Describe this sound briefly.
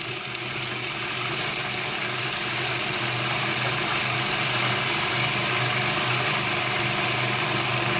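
Magimix Compact 3150 food processor running steadily, its blade grinding peanuts into peanut butter.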